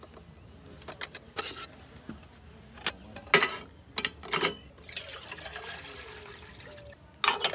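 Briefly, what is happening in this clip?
Water being poured for chimarrão, with sharp knocks and clicks of the gourd and kettle being handled.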